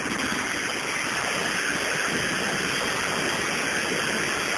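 Steady rushing noise of an airplane's engine and wind in the cabin, heard over a telephone line.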